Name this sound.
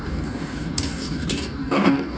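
handling noise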